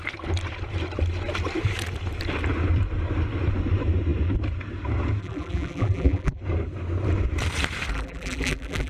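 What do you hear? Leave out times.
Whitewater rushing and splashing over a surfboard-mounted action camera in its waterproof housing: a heavy, steady low rumble of water and wind buffeting.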